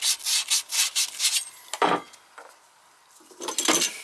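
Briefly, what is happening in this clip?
Copper pipe and tools being handled.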